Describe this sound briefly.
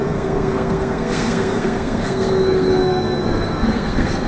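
Trolleybus in motion: its electric traction drive gives a steady whine over tyre and road noise.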